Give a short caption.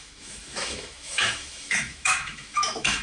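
Irregular clicks, taps and light knocks of hard plastic parts and packaging being handled, about a dozen short sounds with a little rustling between them.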